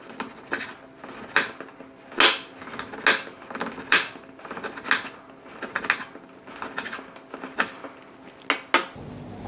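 Chef's knife slicing through dry biltong on a wooden cutting board: a run of short, sharp cuts about one a second, each stroke meeting the board, stopping near the end.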